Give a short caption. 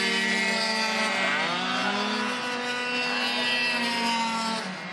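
Several racing scooters' small engines running hard at high revs, their overlapping engine notes rising and falling as they accelerate and back off through the corners.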